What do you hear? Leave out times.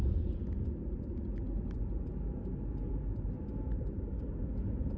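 Steady low road and engine rumble heard from inside a moving vehicle.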